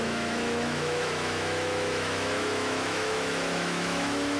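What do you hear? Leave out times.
Nelson Racing Engines twin-turbo 427 V8 on an engine dyno.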